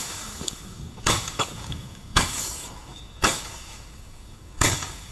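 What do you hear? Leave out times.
A fireworks battery being set off.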